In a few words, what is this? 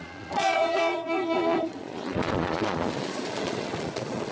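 train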